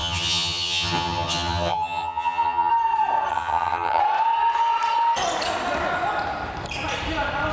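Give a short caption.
Live basketball game sounds in a large gym: a ball bouncing on the hardwood court, with players' and spectators' voices echoing around the hall.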